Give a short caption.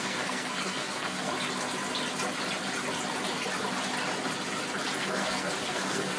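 Steady running and trickling water from an aquarium's water circulation, as from a filter outflow into the tank, with a faint steady hum underneath.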